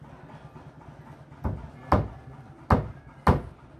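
A series of sharp, loud thuds or knocks starting about one and a half seconds in, four of them roughly half a second to a second apart, over a faint low steady background.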